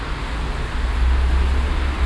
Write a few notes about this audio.
traditionelles glockenspiel und verkehrsgeräusche am 4711 gebäude, früher nachmittag, soundmap köln/ nrw, project: social ambiences/ listen to the people - in & outdoor nearfield recordings